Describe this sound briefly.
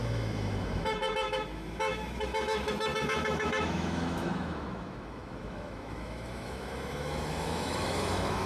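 Vehicle horns of a departing convoy.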